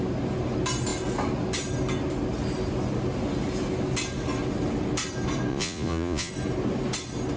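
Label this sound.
spatula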